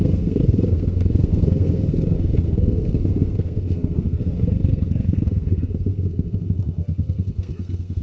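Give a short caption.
Kawasaki KLX 150 trail bike's single-cylinder four-stroke engine running while riding.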